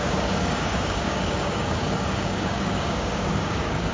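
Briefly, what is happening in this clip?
Mesh-type veneer dryer running, its rows of circulation fans and motors making a steady, loud rush of air over a low hum.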